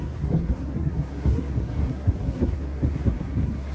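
Wooden fishing boat's engine running steadily while under way, with wind buffeting the microphone in irregular low thumps.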